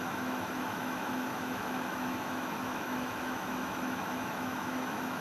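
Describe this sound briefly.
Industrial machine running steadily.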